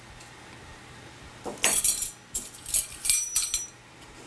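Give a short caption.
Measuring spoon clinking and scraping in a baking powder container as baking powder is scooped out and levelled, in scattered short taps and clusters of taps, with a steady low hum underneath.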